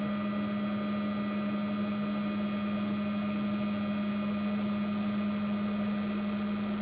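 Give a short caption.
Helicopter in flight heard from inside its cabin: a steady drone of engine and rotor, a strong low hum with several higher whining tones over it, unchanging throughout.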